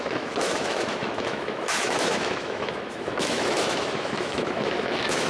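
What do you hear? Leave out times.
Fireworks going off in a dense barrage: aerial shells bursting with rapid, overlapping bangs and crackles.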